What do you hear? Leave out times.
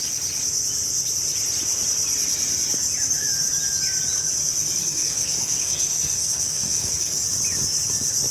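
Steady high-pitched insect chorus buzzing without a break, with a faint low rumble, a few short faint chirps and a couple of low thumps.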